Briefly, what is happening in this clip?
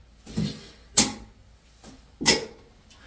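Hex-bar deadlift repetitions.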